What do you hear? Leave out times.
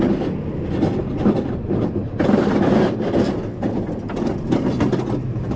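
Magliner aluminium hand truck pushed over concrete and asphalt.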